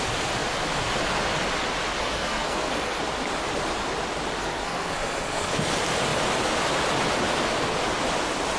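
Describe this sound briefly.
Ocean waves washing onto a shore.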